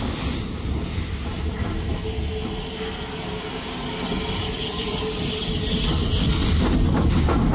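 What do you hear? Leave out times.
Bulleid Battle of Britain class three-cylinder steam locomotive departing.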